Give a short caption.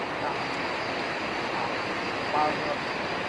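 Steady outdoor rushing noise.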